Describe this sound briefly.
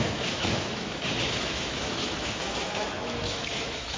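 Airsoft gunfire in a dense rapid patter: guns shooting and BBs ticking against the barricades and walls, with scattered thuds and background voices.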